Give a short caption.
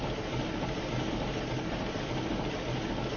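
Large vintage Dutch multi-cylinder diesel engine running steadily.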